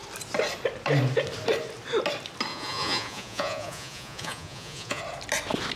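Metal spoons scraping and clinking against a wooden board and a plate as fried rice is scooped up, in scattered short strokes, with mouth noises from eating.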